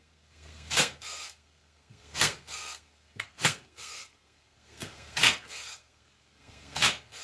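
Corded electric staple gun firing staples through wire hardware cloth into a wooden frame: five sharp snaps a second to a second and a half apart, each followed a moment later by a softer click.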